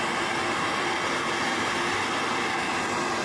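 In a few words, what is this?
hair dryer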